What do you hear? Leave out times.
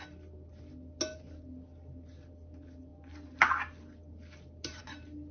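A spoon stirring beaten eggs and chopped vegetables in a bowl, knocking against the side of the bowl in scattered clinks.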